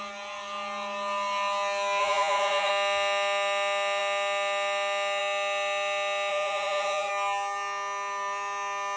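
Fire alarm horns, the loudest a Gentex GMS mechanical horn strobe, sounding a steady, continuous tone after a pull station is activated. The horn is really loud, louder from about one and a half seconds in. It cuts off suddenly near the end as the alarm is silenced at the panel.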